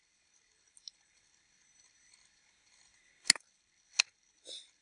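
Computer mouse clicking: a faint tick about a second in, then two sharp clicks about two-thirds of a second apart.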